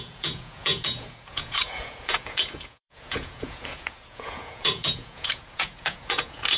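A click-type torque wrench is tightening the wheel's lug nuts to torque, giving sharp metallic clicks and clinks. They come in an irregular run, stop briefly in the middle, then come in a second run.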